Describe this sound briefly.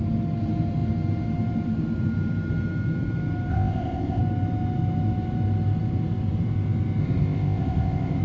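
Passenger airliner cabin noise from the jet engines and airflow: a steady low roar.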